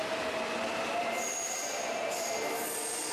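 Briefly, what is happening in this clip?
Korail Line 3 electric subway train pulling out of the station: its traction motors whine, rising steadily in pitch as it gathers speed, over the rumble of the wheels on the rails.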